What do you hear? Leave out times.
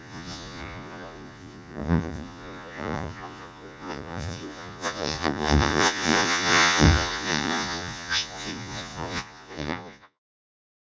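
Water splashing and knocking against a small boat's hull as a hooked small shark struggles alongside on a line, with wind on the microphone.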